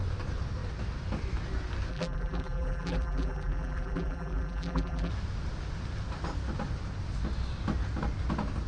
tilburg, cloister garden, rain
international soundmap : social ambiences/ listen to the people in & outdoor topographic field recordings